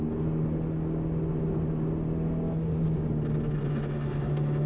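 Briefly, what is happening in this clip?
Turbocharged CA18DET 1.8-litre four-cylinder engine of a 1991 Nissan 200SX S13, heard from inside the car through its custom 3-inch exhaust, pulling hard under load. The engine note rises and falls as the car accelerates, lifts off and shifts, with several pitch drops along the way.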